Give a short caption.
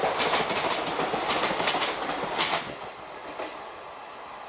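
Passenger train coaches passing at speed, their wheels clattering over the rail joints in a run of sharp clicks.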